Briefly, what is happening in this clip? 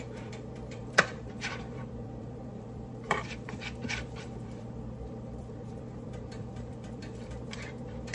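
Flour poured from a paper bag onto pork chops in a metal baking pan and worked over the meat by hand: soft rustling, with several sharp taps against the metal pan, over a steady low hum.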